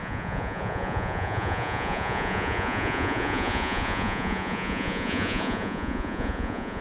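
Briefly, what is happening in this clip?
Traffic noise: a vehicle passing on the street.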